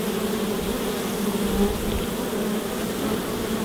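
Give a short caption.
Honey bees buzzing at the hive entrance, a steady hum of many wings.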